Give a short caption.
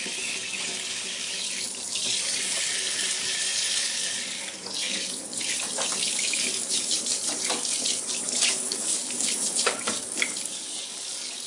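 Tap water running steadily into a darkroom sink.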